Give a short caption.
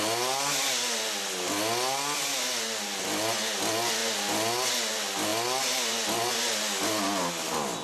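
Stihl FS 75 trimmer's small two-stroke engine running on stale gas.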